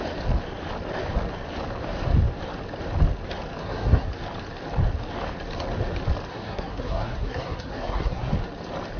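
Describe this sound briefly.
Wind buffeting the microphone on a road bike ride.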